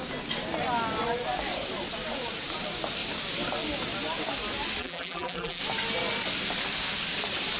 Tokyo, Uedo Park - food alley
a narrow alley with food stalls on one side (cooks making all kind of dishes, frying, steaming, boiling) and picnic tables on the other (all taken by people talking and contemplating nature)